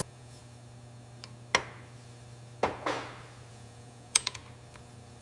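The hiss of a machine tool cutting metal under coolant spray cuts off right at the start. Then come a handful of light, irregular metallic taps and clicks as a hammer works a ball bearing into an engine block, over a low steady hum.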